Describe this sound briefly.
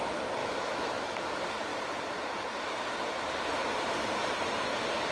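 Ocean surf breaking on a sandy beach: a steady wash of noise that swells a little now and then.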